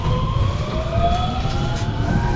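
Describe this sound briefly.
Traction inverter and motors of a 521-series electric train whining in two tones that climb steadily in pitch as the train gathers speed, over a continuous low running rumble with a few clicks, heard inside the motor car.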